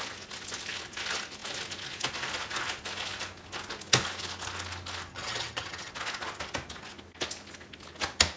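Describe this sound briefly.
Plastic zip-top freezer bags of marinated chicken being pressed flat and handled: faint, irregular crinkling and rustling of plastic, with a few sharper clicks.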